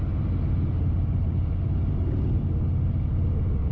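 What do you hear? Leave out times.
Harley-Davidson Fat Boy Lo V-twin engine running on the road with a loud, steady rumble.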